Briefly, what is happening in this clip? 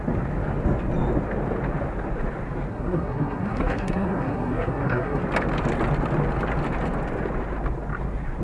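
Tall dry grass and weeds rushing and scraping against the body of a Škoda Felicia as it pushes through them, heard from inside the cabin over the low drone of the engine. The rushing swells and fades several times.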